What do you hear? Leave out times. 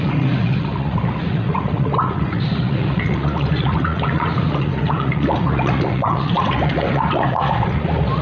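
Milk tea being poured into a glass jar over ice cubes and grass jelly.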